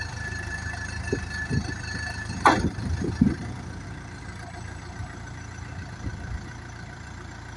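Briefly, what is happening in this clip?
Terex TX760B loader backhoe's diesel engine running steadily while the backhoe boom is worked on its hydraulics, with a few sharp clanks.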